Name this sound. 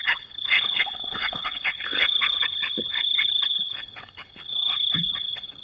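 insects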